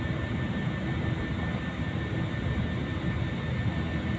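Airliner cabin noise: the steady, loud rumble of the engines and rushing air heard from inside the cabin, with a faint steady whine above it.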